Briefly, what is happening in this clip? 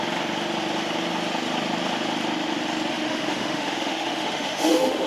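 Heavy wrecker truck's engine running steadily at low speed as it tows a dump truck.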